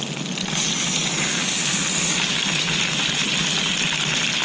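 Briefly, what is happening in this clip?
Butter sizzling in a small camping frying pan, a steady fine hiss with faint crackles.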